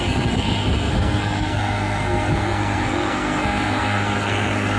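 Motorboat engine running steadily with a low hum, over the rush of water and wind.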